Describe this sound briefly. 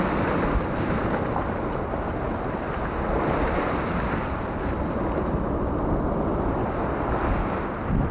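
Sea waves washing against the rocks, mixed with wind buffeting the action camera's microphone.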